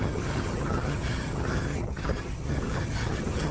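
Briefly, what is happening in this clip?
A mountain bike riding down a dirt singletrack, heard from an action camera on the rider. A steady, dense rumble of wind buffeting the microphone mixes with the tyres and bike rattling over dirt, roots and rocks, with a few brief dips.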